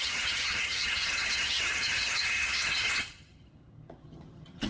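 Compressed-air blow gun hissing steadily as it blows belt dust out of a CVT primary clutch, cutting off suddenly about three seconds in. A single sharp knock follows near the end.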